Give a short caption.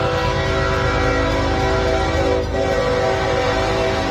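Freight cars rolling past with a rumble and clacking wheels.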